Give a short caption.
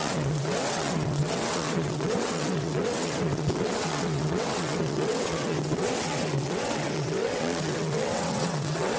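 Ducati Desmosedici MotoGP race bike's V4 engine running loud, its throttle blipped over and over so the revs rise and fall continuously. A few sharp pops stand out.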